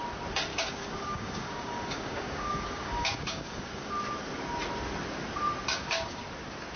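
Raw eggs being cracked open one after another: sharp shell taps every second or two, several in quick pairs, over a steady background rumble.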